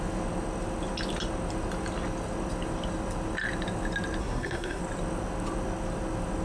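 A few light clicks and taps, two of them followed by a brief ringing tone, over a steady low hum.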